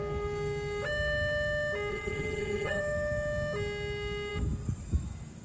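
Railway level-crossing warning alarm sounding a two-tone hi-lo signal, switching pitch about once a second, and stopping about four seconds in; two low thumps follow over a steady traffic rumble.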